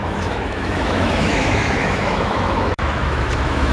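Road traffic on a busy street, cars driving past in a steady wash of tyre and engine noise, with a low rumble that swells near the end and wind buffeting the microphone. The sound cuts out for an instant about three seconds in.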